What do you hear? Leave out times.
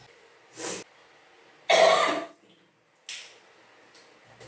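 A person retching and bringing up swallowed water in several short gushes.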